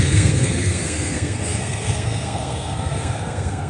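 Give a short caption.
Freight train cars rolling past close by: a steady rumble of steel wheels on the rails with a high metallic hiss.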